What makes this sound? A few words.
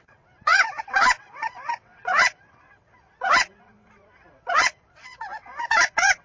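goose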